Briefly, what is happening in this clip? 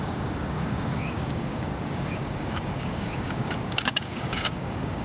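Steady outdoor background noise, with wind on the microphone and a low rumble like distant traffic.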